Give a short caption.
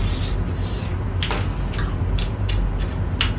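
Close crunching and chewing of fried chicken: irregular crisp crackles as the skin is bitten and chewed, spread across the whole stretch.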